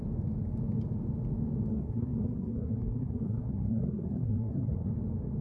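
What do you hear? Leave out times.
Steady low drone of a car's road and engine noise heard from inside the moving car's cabin.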